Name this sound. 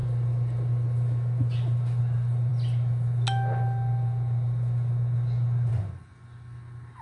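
hum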